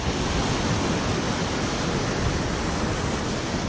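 Surf breaking and washing over a rocky, pebbly shoreline as a steady rush of water, with wind buffeting the microphone.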